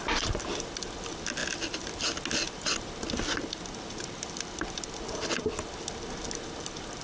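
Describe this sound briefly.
Underwater sound picked up by a submerged camera: a faint steady hiss with scattered clicks and crackles.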